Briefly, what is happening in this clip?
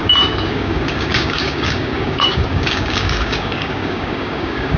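Ice cubes dropped one after another into glass tumblers: a series of sharp clinks at uneven intervals, several of them with a short ringing tone from the glass.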